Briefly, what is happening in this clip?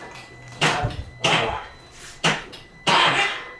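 A Can-Am Maverick X3 failing to start on a dead battery.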